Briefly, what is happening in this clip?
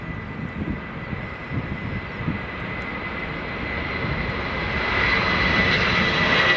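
Boeing 757-200 jet engines at takeoff power as the airliner rolls, lifts off and climbs past: a broad roar that builds and stays loud.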